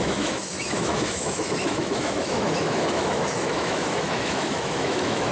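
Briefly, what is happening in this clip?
Freight train cars (tank cars, boxcars and hoppers) rolling past at close range: a steady loud rumble of steel wheels on rail with rhythmic clickety-clack.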